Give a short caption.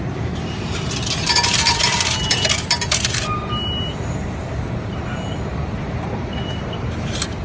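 MetroCard vending machine paying out change.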